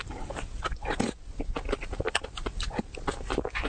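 Close-miked eating sounds of soft cream cake: a rapid, irregular run of short wet chewing and lip-smacking clicks, with the metal spoon scraping through the cake.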